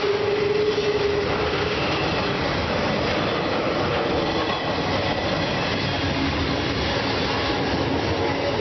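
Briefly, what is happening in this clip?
Container freight train rolling past, a loud, continuous rumble of wagons with clickety-clack from the wheels. A squealing tone from the wheels swells and fades several times.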